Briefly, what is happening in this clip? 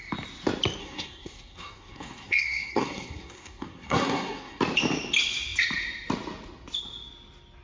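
Indoor tennis rally on a hard court.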